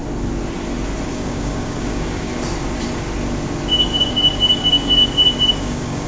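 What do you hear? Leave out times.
Bangkok BTS Skytrain car standing at a station, its equipment giving a steady hum.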